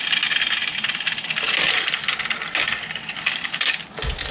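Small metal clicks and rattles as a threaded bearing press is unscrewed and taken off a bicycle front hub, with a few louder clinks near two, three and four seconds in.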